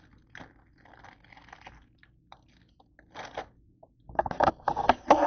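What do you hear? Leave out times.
Irregular crinkling and rustling of a plastic bag of grapes being handled, in separate bursts.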